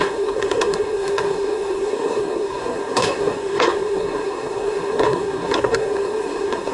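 BNC cable connector being pushed onto an oscilloscope's channel input and twisted to lock, making a scatter of small clicks, the loudest about three and a half seconds in, over a faint steady hum.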